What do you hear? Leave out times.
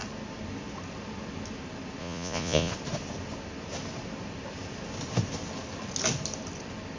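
Young guinea pig scampering and popcorning around its wire cage: scattered light knocks and rattles on the cage floor and fittings.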